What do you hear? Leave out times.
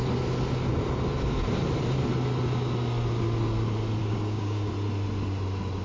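Kawasaki ZZR-1200's inline-four engine pulling away and accelerating.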